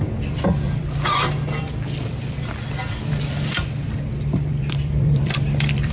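Wooden posts of an old pen being knocked and worked loose with a tool handle and by hand. A few light knocks, a short scrape about a second in, and one sharp knock about three and a half seconds in, over a steady low hum.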